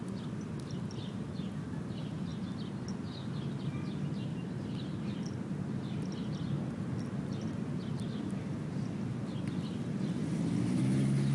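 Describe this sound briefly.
A puppy chewing on a dandelion in grass, over faint outdoor background with irregular high chirps of small birds.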